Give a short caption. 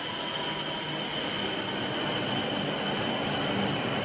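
Shinkansen bullet train running into an underground station platform: a loud, steady rush of train noise with a constant high-pitched squeal.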